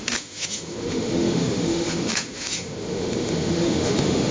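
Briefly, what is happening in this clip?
Knife tapping and clicking against a plate as vegetables are cut by hand, a dozen or so sharp irregular clicks over a steady low room hum.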